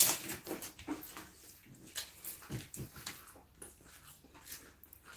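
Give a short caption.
Fingers mixing rice on a steel plate: soft, irregular scrapes, squishes and small clicks.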